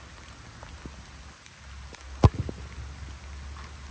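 Heavy rain falling steadily. About two and a half seconds in there is one sharp thump, the loudest sound, followed by a couple of smaller knocks.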